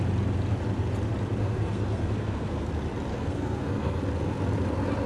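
Pro stock mini pulling truck's engine idling, a steady low drone.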